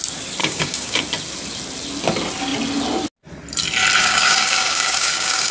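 Batter-coated egg pieces frying in hot oil in a non-stick pan, with scattered light crackles and clicks. After a brief break about three and a half seconds in, a louder, steady sizzle follows as a fresh ingredient fries in the oil.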